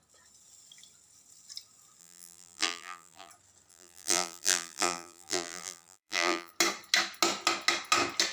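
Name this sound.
cooking utensils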